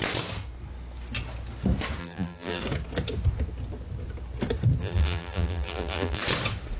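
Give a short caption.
Small cypress wood blocks and a glue bottle handled on a workbench: scattered light taps and clicks.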